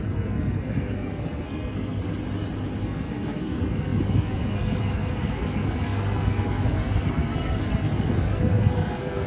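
Steady low rumble and hiss of airport ramp noise with a faint steady machinery hum beneath it.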